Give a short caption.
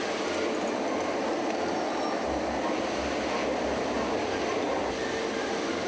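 Iveco Eurocargo truck-mounted street sweeper running as it sweeps the gutter: a steady loud mechanical rush of its engine, suction and rotating gutter broom.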